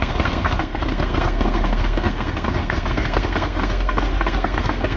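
Fireworks crackling and popping in a dense, continuous stream of rapid small reports over a steady deep rumble.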